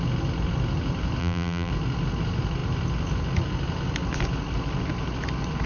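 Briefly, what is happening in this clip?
Steady low diesel engine drone heard from inside a truck cab.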